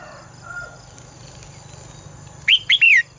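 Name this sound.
bulbul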